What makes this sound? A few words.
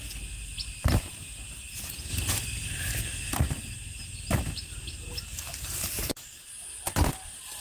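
knocks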